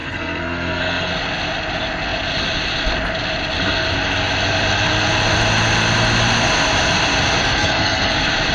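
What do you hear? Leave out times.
Vehicle engine running under way, its pitch climbing and dropping back several times with the throttle, over steady road and wind noise.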